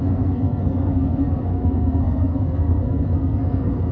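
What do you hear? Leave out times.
Car ferry's diesel engines and machinery running with a steady low drone as the ship moves slowly away from the pier.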